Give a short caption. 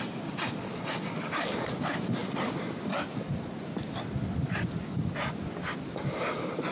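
A dog bounding through deep snow and panting.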